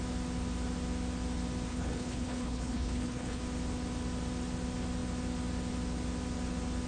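Steady electrical hum with several fixed tones over an even hiss. This is a transfer's noise floor, with no sound from the filmed scene.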